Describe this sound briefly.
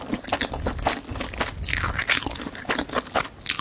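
Close-miked eating: a person biting and chewing food, with a steady run of irregular crunchy and wet mouth sounds.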